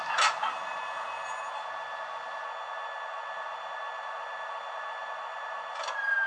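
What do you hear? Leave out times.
DCC sound from a model 1959 London Underground tube stock train, played through its small onboard speaker as the train comes to a stand.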